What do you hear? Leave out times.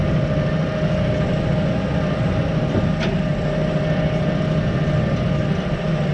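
Claas Arion tractor's diesel engine running steadily as it tows a muck spreader, heard from right behind the tractor's hitch.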